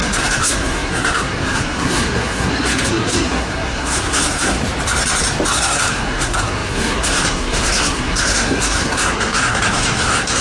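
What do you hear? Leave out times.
Felt-tip marker rubbing back and forth on paper while coloring in.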